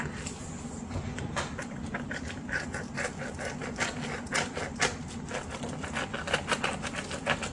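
Thick marker pen scratching and squeaking across plastic holographic window film as it is drawn around the edge of a silicone inlay, in many short, irregular strokes.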